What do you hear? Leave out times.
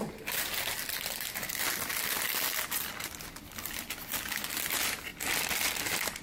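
Thin plastic packaging bag crinkling and rustling as it is handled, in irregular spurts.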